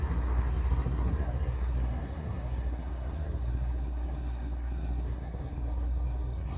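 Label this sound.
insects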